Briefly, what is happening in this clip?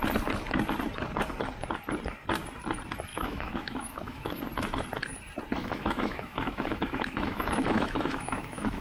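Mountain bike rattling and clattering over a rocky trail, with tyres knocking on stones and the frame jolting. There is a dense, irregular run of clicks and knocks with no let-up.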